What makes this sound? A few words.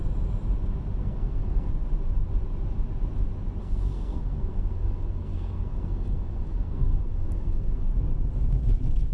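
car interior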